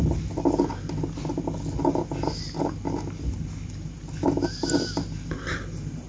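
Budgerigar chicks calling, short raspy calls repeated in quick runs with a few higher, clearer notes midway, over a steady low hum.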